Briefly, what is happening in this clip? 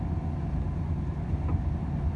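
Volvo FH 500 truck cruising: a steady low drone of its 13-litre six-cylinder diesel and road rumble, with a faint steady hum above it and no change in pace.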